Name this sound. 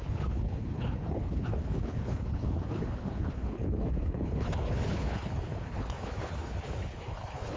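wind and waves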